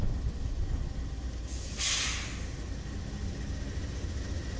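Union Pacific diesel freight locomotives rolling past with a steady low rumble, and a short burst of air hiss from the train about two seconds in.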